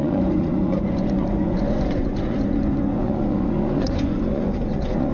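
Inside the cab of a Toyota Tacoma rally truck at speed on a dirt desert track: the engine running hard with its pitch wavering up and down over a heavy, steady rumble, with a few sharp ticks.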